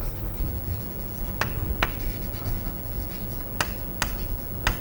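Chalk writing on a chalkboard: a handful of short, sharp chalk strokes and taps, coming in quick pairs, over a faint steady low hum.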